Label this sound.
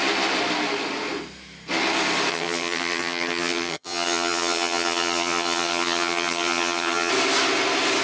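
motor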